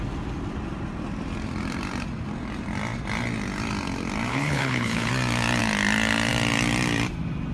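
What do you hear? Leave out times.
Road and wind noise from inside a moving truck cab, with the engines of the truck and a Honda XR400 dirt bike running alongside.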